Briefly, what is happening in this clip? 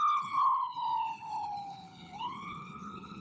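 Fire engine pulling out with its engine running, a low rumble that grows louder.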